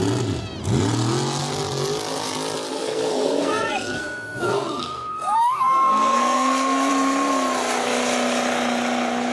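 Stroked-out 6.0 Powerstroke turbo-diesel engine of a mega mud truck revving hard, its pitch climbing and dropping several times as it goes on and off the throttle. It is then held at high revs for the last few seconds.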